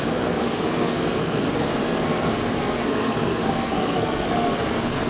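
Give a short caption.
Steady running noise inside a Bombardier AC09B metro car, a mix of wheel rumble and air-conditioning hiss.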